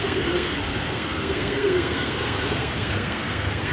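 Steady rushing of a shallow river, with a couple of faint, low wavering tones over it.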